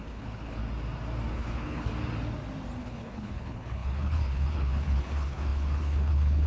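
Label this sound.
traffic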